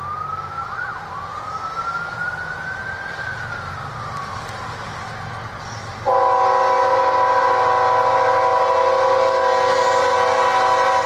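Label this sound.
train horn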